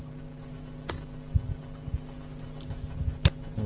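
A few separate computer clicks, keyboard keys and a mouse button, with the sharpest one about three and a half seconds in, over a steady low electrical hum.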